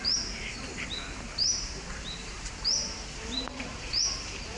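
A bird repeating a high two-note call about every second and a bit: a short lower note, then a louder note sweeping upward. A single sharp click sounds about three and a half seconds in.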